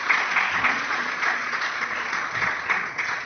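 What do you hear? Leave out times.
Audience applauding.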